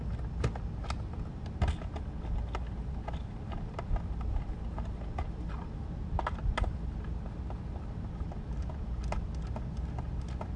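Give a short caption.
Scattered light clicks and knocks of a FrSky X9Lite transmitter's plastic case being handled and its back-plate screws driven in with a hand screwdriver, over a low steady background hum.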